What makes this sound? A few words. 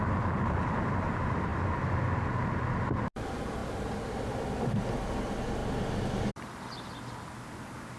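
wind noise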